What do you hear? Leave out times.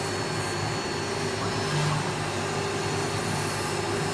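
UTECH CNC router's spindle cutting lettering into a white sheet, a steady whine over a continuous milling noise.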